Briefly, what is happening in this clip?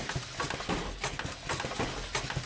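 Pinning machine running: a rapid, irregular clatter of clicks over a steady low hum.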